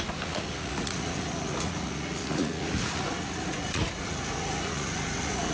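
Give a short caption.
Clicks of the travel trailer's door latch.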